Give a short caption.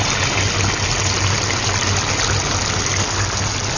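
Palak chicken curry boiling uncovered in a pan: a steady bubbling of the thin gravy.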